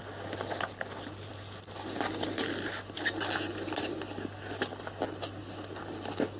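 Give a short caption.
Cardboard box and plastic packaging being handled.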